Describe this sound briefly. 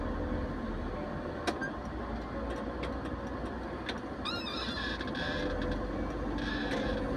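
Motorcycle running at road speed, a steady engine and wind rumble on the microphone.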